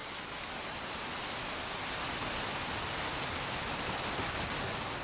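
Insect chorus in tropical forest at night: a steady, unbroken high-pitched trilling at two close pitches over a faint hiss.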